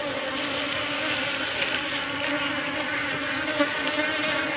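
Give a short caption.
A small cluster of queenless honeybees buzzing close up in a steady, dense hum as they are coaxed from a rock crevice into a plastic jar.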